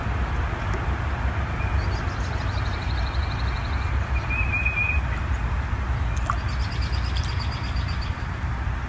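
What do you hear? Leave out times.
Calm lakeside ambience.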